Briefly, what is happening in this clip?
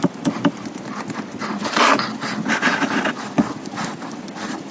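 Paintbrush laying gold paint onto a clock case: faint, quick scratchy brush strokes.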